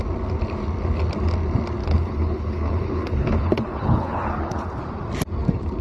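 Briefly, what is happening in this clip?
Wind and road noise on a bicycle-mounted action camera while riding, with a steady low rumble.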